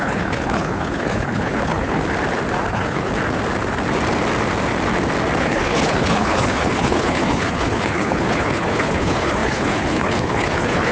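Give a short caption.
Steady wind rush buffeting the microphone of a phone held out by a rider on a moving motorcycle, mixed with road noise.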